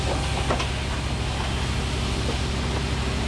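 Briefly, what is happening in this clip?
Fire hose nozzle spraying water into a burnt shed's roof.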